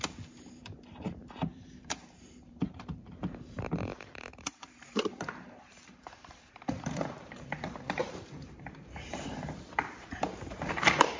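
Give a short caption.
Hand work on cabling inside a plastic service hatch: irregular clicks, taps and rustling as a coil of cable and a screwdriver are handled.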